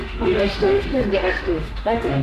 haan, cafe karnstedt, konversationen - haan, cafe karnstedt, konversationen 02
gespräche unter älteren menschen im cafe karnstedt, nachmittags
soundmap nrw:
social ambiences, topographic fieldrecordings, listen to the people